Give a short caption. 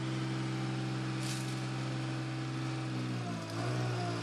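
Bucket truck's engine running steadily, its speed shifting a few times as the boom is worked.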